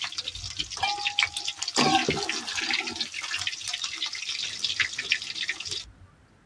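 Soya chunks sizzling and crackling in hot oil in a metal kadai, with a slotted metal spoon scraping and clinking against the pan as the chunks are stirred and lifted out. The sizzle cuts off suddenly about five and a half seconds in.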